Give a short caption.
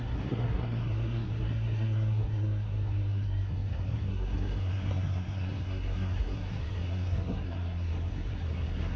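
BMW RT touring motorcycle's boxer twin engine running at steady low revs while riding. The engine note shifts a little as the throttle changes, over a steady rush of wind noise.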